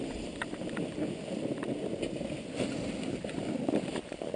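Snowboard sliding and scraping over packed snow, with wind buffeting the GoPro's microphone. The noise eases off near the end as the rider slows to a stop.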